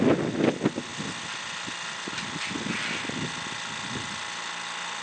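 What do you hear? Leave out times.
Fortress 2-gallon, 1.2-horsepower tank air compressor running steadily with a constant whine while it pumps air into a Jeep tire through its coiled hose.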